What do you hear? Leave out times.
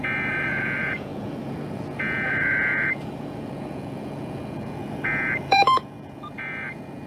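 Emergency Alert System SAME data bursts played through a Uniden BC370CRS scanner radio's speaker.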